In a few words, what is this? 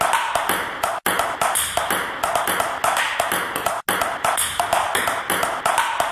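sound effects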